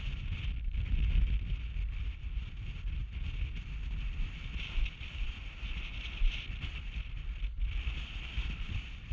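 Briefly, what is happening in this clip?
Small camera drone's propellers buzzing steadily, with wind buffeting the microphone.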